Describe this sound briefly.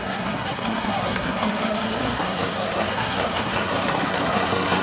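A pickup truck's steady mechanical hum, typical of an idling engine or hydraulic drive, as its rig tilts a huge wall of speakers up off the bed. It gets slowly louder.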